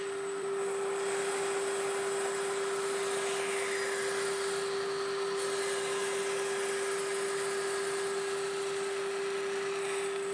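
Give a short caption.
Bandsaw running with a steady hum while its blade cuts through a walnut block.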